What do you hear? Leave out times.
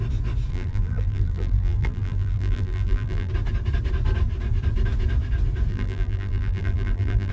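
A nursing mother dog panting steadily and rapidly, close to the microphone.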